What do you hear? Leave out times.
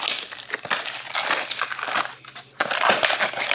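Upper Deck Allure hockey cards being flipped and slid against each other in the hands: a continuous crinkly rustle with many small sharp clicks, broken by a few short pauses.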